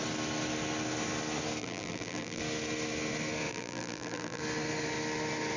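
A speedboat's engine running steadily at speed with a constant drone, over the rush of churning water and wind as the hull cuts through the river.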